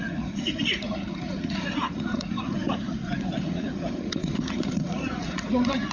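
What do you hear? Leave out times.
Sounds of a small-sided football match on an artificial pitch: players' scattered shouts and calls, with sharp knocks of the ball being kicked now and then.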